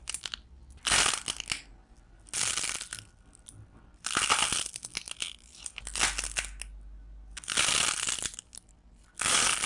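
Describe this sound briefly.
Dried light clay, partly wrapped in cling film, being cracked, torn and squeezed by hand.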